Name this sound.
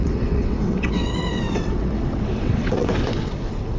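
kitten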